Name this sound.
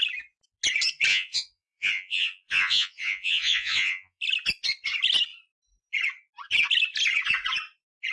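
budgerigar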